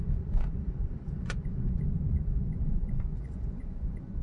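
Car-cabin road and engine rumble while driving at steady speed. A sharp click comes about one and a half seconds in, and after it a light, even ticking about three times a second.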